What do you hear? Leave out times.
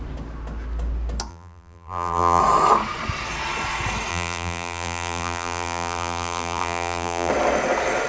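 Saeco Royal Cappuccino's steam milk frother running: a steady hiss as it draws milk from a bottle and dispenses foamed milk into a cup.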